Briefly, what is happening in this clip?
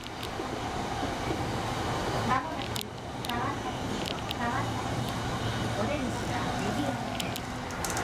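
Cabin running noise of a JR E233 series 3000 electric commuter train: a steady rumble of wheels on the track with faint steady tones underneath and the odd click from the rails.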